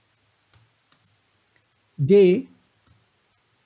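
A few faint computer-keyboard keystrokes, spaced irregularly, as a short query is typed.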